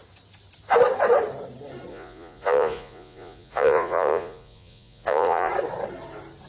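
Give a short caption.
Large black mastiff-type dog, a Cane Corso, barking over and over.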